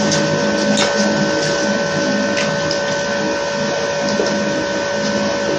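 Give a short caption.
Steady electrical hum over quiet room noise, with a few brief soft clicks and rustles from the paper-wrapped rolls being handled and eaten.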